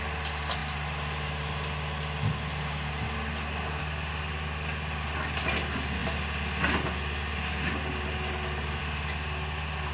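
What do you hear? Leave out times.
Tracked excavator's diesel engine running steadily under hydraulic work as it digs and loads broken rock, with a few sharp knocks of rock striking steel.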